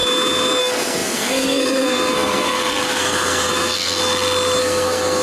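Xiaomi SWDK KC101 Pro cordless dust-mite vacuum running steadily as it is moved over a bed sheet, with its motor's steady whine over a rush of suction noise.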